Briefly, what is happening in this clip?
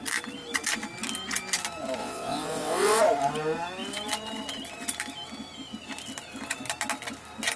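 Packing tape being picked at and peeled off a small cardboard parcel: faint scattered crackles and clicks.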